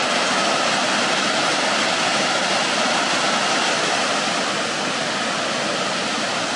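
Steady rushing roar of Ōtaki, a 40 m waterfall, falling water heard close by; it eases slightly about four seconds in.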